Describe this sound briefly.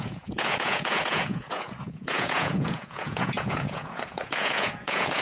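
Semi-automatic pistol firing a fast run of shots, in quick pairs and short strings with brief pauses between target arrays, during a timed competition stage.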